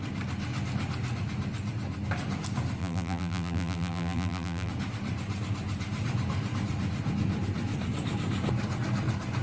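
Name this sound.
vegetable cutter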